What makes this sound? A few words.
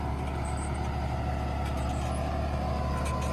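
tractor engine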